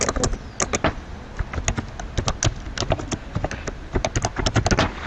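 Typing on a computer keyboard: an irregular run of quick key clicks as a short phrase is typed in.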